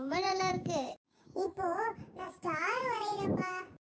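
A child's high-pitched voice singing in short phrases, with a brief pause a little after the first second; the singing cuts off abruptly at the end.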